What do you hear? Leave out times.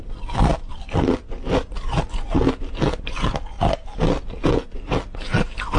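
Frozen matcha green tea ice being bitten and chewed.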